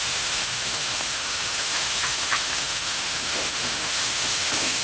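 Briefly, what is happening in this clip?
Tomato sauce and sautéed aromatics sizzling steadily in hot oil in an aluminium wok, with a few light scrapes of a ladle as it is stirred.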